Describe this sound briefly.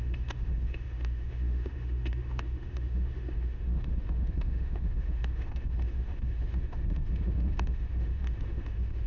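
Heavy rain.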